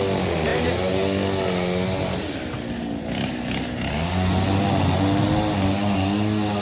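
An engine drones with a wavering pitch that sags and fades about two and a half seconds in, then comes back steadier.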